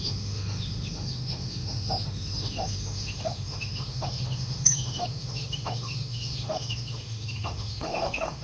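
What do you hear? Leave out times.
Lovebirds chattering in a dense, continuous high-pitched twitter.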